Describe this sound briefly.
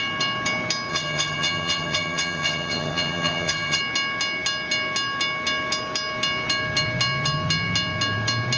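Western-Cullen-Hayes first-generation mechanical crossing bell ringing in a steady, rapid rhythm while the crossing is activated for an approaching train.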